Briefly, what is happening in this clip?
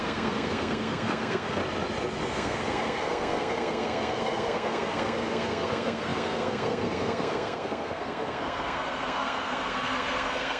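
Freight trains running past on the track.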